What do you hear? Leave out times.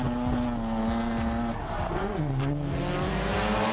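Turbocharged 13B rotary engine of a Mazda RX-7 FC3S revving hard while drifting, heard from inside the cabin, with tyres squealing.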